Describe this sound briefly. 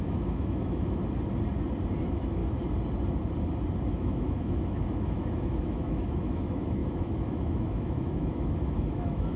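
Airbus A320 cabin noise from a seat over the wing during the approach: the engines and rushing airflow make a steady, even low rumble that does not change.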